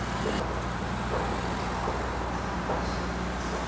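Road traffic passing close by: motor vehicles' engines making a steady low rumble.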